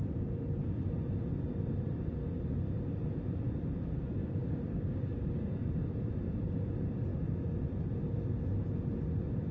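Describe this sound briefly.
Jet airliner cabin noise from a window seat beside the underwing turbofan engine during the descent to land: a steady, deep rush of engine and airflow with a constant hum.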